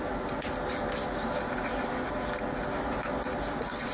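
Small craft scissors snipping thin kraft cardstock: a few faint, short snips, the sharpest about half a second in and several more near the end.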